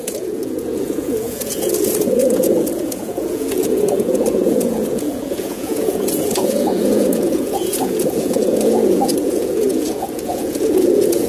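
Domestic pigeons cooing continuously, a dense overlapping murmur of coos, with a male puffed up and bowing over a hen in courtship. Scattered light clicks sound through it.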